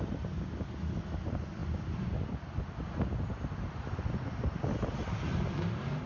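Straight-piped Dodge pickup's exhaust running loud and deep, echoing under a concrete overpass. Its pitch rises near the end as the truck accelerates away.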